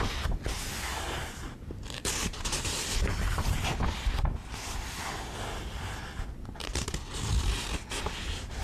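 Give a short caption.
Paperback book pages rustling and flipping as someone leafs through looking for a passage, with small crinkles and taps and a few short pauses.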